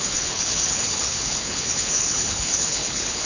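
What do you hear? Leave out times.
Insects chirring steadily in a high, unbroken band over a constant background hiss and low rumble.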